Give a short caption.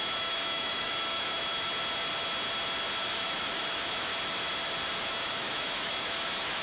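Electric ducted fan of a Habu RC foam jet, heard from a camera mounted on the plane: a steady high whine over a loud, dense hiss.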